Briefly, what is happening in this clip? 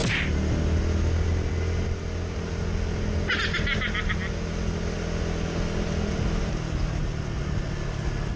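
Small motor scooter's engine running steadily as it is ridden at low speed, with wind and road noise on the helmet microphone.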